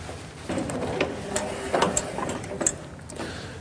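Irregular metallic clicks and rattling from the pickup mechanism of a New Holland Roll-Belt 450 round baler being worked by hand.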